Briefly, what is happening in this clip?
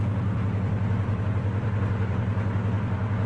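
Class 55 Deltic locomotive's twin Napier Deltic two-stroke diesel engines running as the locomotive moves slowly past.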